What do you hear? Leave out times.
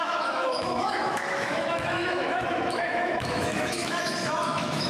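A basketball dribbled on a hardwood gym floor, with players' voices and shouts echoing in a large hall.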